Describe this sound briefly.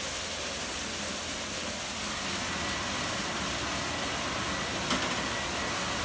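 Tunnel car wash machine running: water spraying and rotating brushes scrubbing a car, with the machine's motors, a steady rushing noise.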